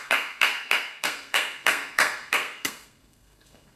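One person clapping his hands in a steady rhythm, about three claps a second, ten claps in all, stopping about three seconds in.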